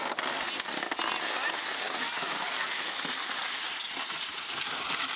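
Plastic sled sliding over crusty, packed snow: a steady crackling scrape.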